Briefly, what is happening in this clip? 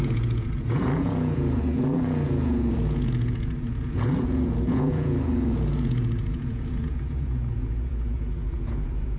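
Dodge Charger R/T's 5.7-litre Hemi V8 idling at the exhaust tip.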